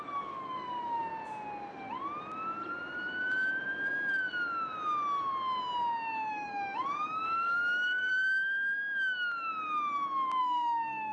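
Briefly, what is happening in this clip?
Emergency vehicle sirens wailing, each cycle a quick rise in pitch, a short hold.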